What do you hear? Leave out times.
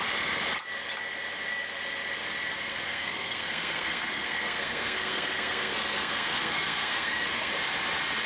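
Bar-repair machine running with a steady motor hum and a thin whine.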